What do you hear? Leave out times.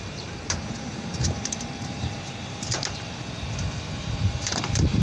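Scattered light clicks and knocks.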